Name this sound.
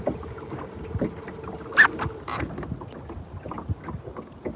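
trolling motor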